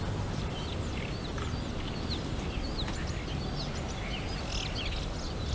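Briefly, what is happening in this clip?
Small birds chirping and twittering, many short quick notes, over a steady low rumble.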